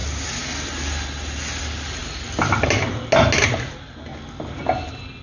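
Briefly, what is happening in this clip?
Baghrir batter sizzling faintly in a nonstick frying pan as it cooks and its surface opens into holes.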